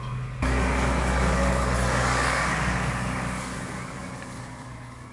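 Tractor engine running steadily under load as it pulls a short disc harrow through paddy stubble, with the rushing noise of the discs cutting soil. It jumps louder about half a second in, then fades away over the last few seconds.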